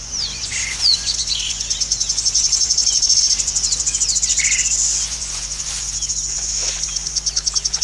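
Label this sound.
insect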